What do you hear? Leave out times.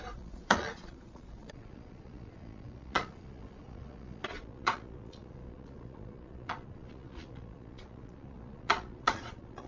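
Metal spoon knocking and scraping in a frying pan of fried rice, and forks clinking against a plate: irregular sharp clanks, a few of them louder, over a low steady background.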